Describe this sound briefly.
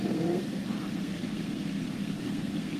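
Several sport motorcycles idling together in a loud, steady hum, with a few short louder spikes, alongside passing street traffic.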